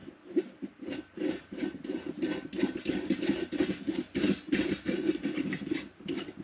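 Stainless-steel extension handle being screwed by hand into the lever arm of a Sopito French fry cutter, finger-tight: a rapid, uneven run of metal scraping and knocking, several strokes a second.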